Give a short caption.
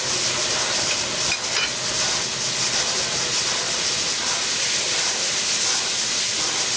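Steam locomotive 60163 Tornado hissing steadily with escaping steam.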